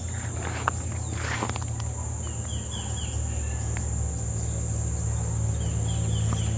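Insects droning in a steady, high-pitched buzz. Twice, about two and a half and five and a half seconds in, a bird gives a quick run of three or four short falling chirps, and there are a couple of rustling footsteps through undergrowth.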